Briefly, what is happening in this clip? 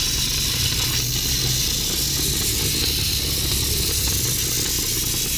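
Monair steam cleaner's jet hissing steadily as the wand blasts a motorcycle drive chain clean, with a steady low engine drone underneath.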